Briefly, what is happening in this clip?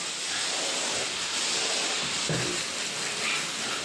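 Pigs squealing a few times over a steady hiss.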